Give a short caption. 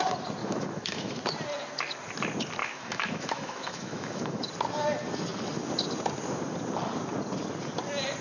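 Tennis balls struck by rackets and bouncing on a hard court, irregular sharp pops over an outdoor background of voices talking.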